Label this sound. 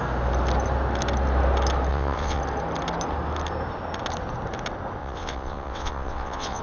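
jangling gear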